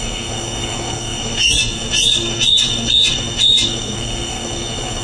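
Bald eagle calling: a series of five high notes about half a second apart, over a steady low hum.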